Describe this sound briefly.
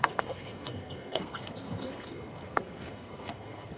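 A stiff brush scrubbing a car cylinder head in a tub of cleaning liquid, wet swishing broken by irregular sharp knocks of the brush against the metal. Chickens cluck briefly a couple of times in the background.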